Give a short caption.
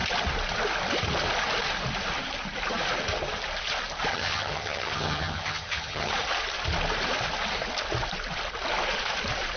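Children playing in a swimming pool: continuous water splashing and sloshing, with many short, sharp splashes.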